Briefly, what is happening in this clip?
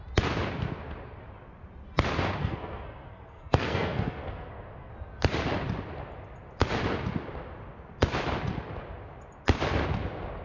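Black-powder Böller (ceremonial salute guns) fired one after another along a line of shooters.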